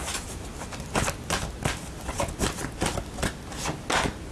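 A deck of oracle cards being shuffled and handled: a string of short, sharp card snaps and flicks, the loudest one a little before the end.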